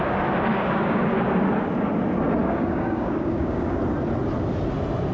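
Jet aircraft engine noise, a loud steady rumble that swells slightly about two seconds in.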